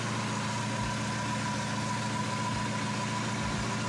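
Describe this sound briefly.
Mazda MX-5 NA's DOHC 16-valve four-cylinder engine idling steadily on fresh oil, its hydraulic lifters no longer clattering.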